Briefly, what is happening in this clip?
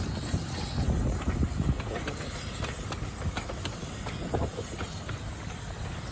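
Miniature 15-inch-gauge steam locomotive Hercules running into the station, its rumble growing louder as it approaches.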